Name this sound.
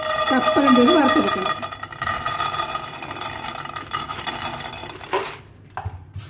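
peanuts in pan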